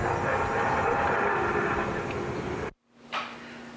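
A steady, droning machine noise with several held pitches, which she calls an awful sound, too loud to keep talking over. About three seconds in it cuts off abruptly, leaving faint room tone with a low hum.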